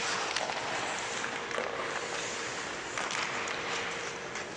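Ice hockey skates scraping and carving on rink ice, with four sharp knocks of sticks striking pucks.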